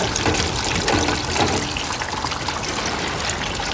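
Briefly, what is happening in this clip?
Hot oil in a deep fryer sizzling steadily with fine crackles as catfish fries.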